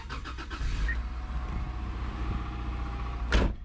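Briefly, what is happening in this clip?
Subaru interior: a few clicks and knocks.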